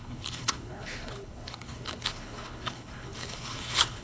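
Soft rustling and a few sharp clicks of a black fabric wrist strap being fitted and fastened around a wrist, the loudest click about four seconds in.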